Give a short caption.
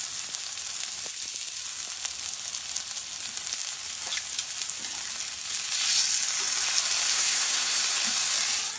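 Ribeye steaks sizzling steadily on hot cast iron in a kamado grill, the high-heat searing of the meat.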